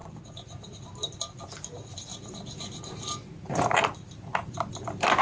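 A thin wire scraping and clicking inside a steam cleaner's steam outlet tube as it is worked in and out to break up the limescale clogging it. Faint scratches and ticks at first, then two louder rasping bursts in the second half.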